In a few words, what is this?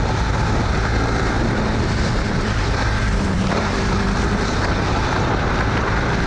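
motorcycle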